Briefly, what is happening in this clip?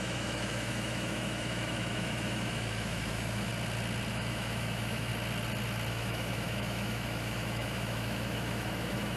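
Turbo diesel engine idling steadily, just after starting, with a steady high whine over the low idle.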